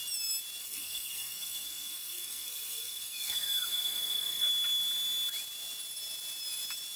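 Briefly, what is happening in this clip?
Plunge router running as it bores 20 mm bench-dog holes through a jig into the bench top. A steady high whine runs throughout.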